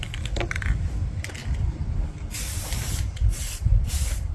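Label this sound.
spray can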